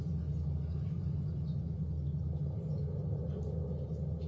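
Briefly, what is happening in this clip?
A steady low rumbling drone, with a few faint clicks over it.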